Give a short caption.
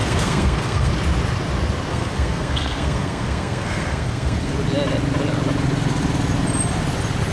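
City street traffic heard from a moving vehicle: a steady low rumble of engines and road noise, with cars and motorcycles around.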